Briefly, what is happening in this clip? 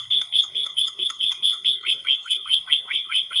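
White-headed munia (emprit kaji) singing in two long bouts of a fast, rapidly repeated trill. Each bout opens with a few short whistled notes.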